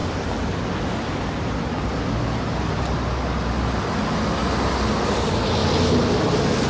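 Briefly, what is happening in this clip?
Busy city street traffic: a steady rumble of car and bus engines, swelling as vehicles pass.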